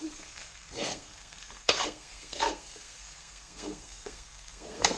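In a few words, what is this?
stir-frying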